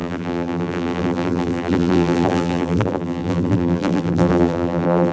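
Dockside waterfront ambience: wind buffeting the microphone over water moving against moored dinghies, with a few light knocks near the middle.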